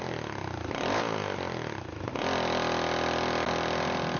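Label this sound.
kart engine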